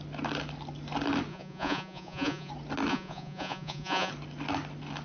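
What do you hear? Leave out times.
Crisp pieces of ice dusted with matcha powder being crunched between the teeth.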